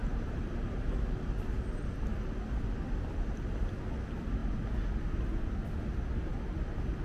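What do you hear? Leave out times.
Steady low city rumble of traffic and urban hum.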